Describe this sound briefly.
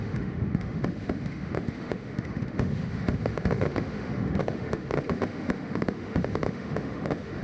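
Consumer fireworks finale: a dense, rapid barrage of shots from multi-shot cakes and their bursts overhead, overlapping with no gaps.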